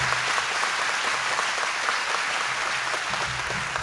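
A large audience applauding steadily, easing off a little near the end.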